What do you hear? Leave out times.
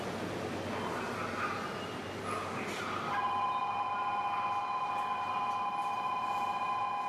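Tokyu 1000 series electric train pulling slowly into a station: running and rail noise.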